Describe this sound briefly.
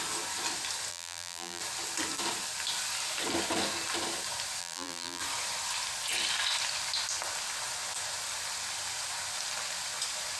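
Medu vadas deep-frying in hot oil in a kadhai over a medium gas flame: a steady sizzle with scattered sharper pops and clicks.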